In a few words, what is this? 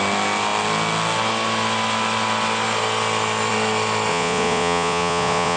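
outboard motor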